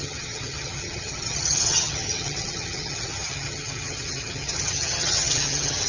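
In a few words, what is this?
harvester engine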